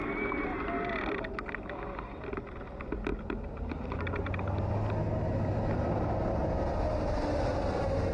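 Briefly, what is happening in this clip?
Riding noise on a bicycle: wind on the microphone and tyres on a paved road.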